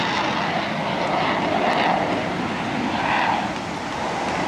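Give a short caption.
Jet noise from Blue Angels twin-engine F/A-18 Hornet fighters flying past.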